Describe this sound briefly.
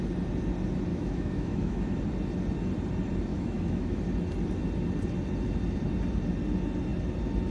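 Steady cabin noise inside an airliner climbing after takeoff: a low, even rush of engines and airflow with a faint steady whine on top.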